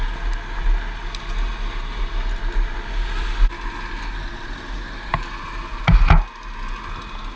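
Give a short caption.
Mobile crane's diesel engine running steadily as it hoists a climber on its hook.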